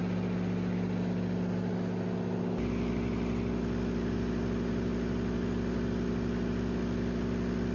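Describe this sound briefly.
Turbocharged diesel standby generator running at a steady, constant speed with an even hum. It is carrying heavy load from a load bank, near its 60 kW maximum.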